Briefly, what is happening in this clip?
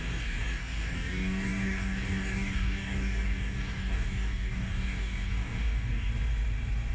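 Two-stroke snowmobile engine running under way on a trail, its pitch rising and falling a few times with the throttle, over a steady rushing noise.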